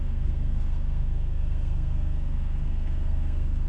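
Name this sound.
car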